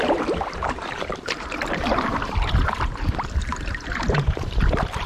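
Kayak paddle strokes through calm water: irregular splashes and drips off the blade. Low rumbles come in from about halfway through.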